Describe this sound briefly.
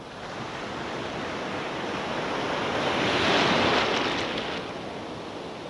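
Ocean surf breaking and washing over the sand right at the microphone.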